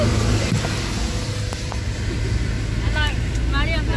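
Steady low rumble of a vehicle's engine and road noise, with a single sharp knock about a second in and a couple of light clicks after it. A voice is heard briefly near the end.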